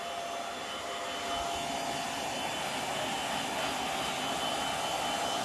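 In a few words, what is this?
vacuum cleaner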